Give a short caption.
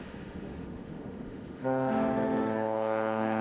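Wind buffeting the microphone over open water.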